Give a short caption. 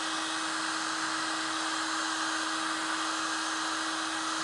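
Electric heat gun blowing steadily with a constant motor hum, held on freshly sprayed wrinkle-finish paint to make it crinkle and cure.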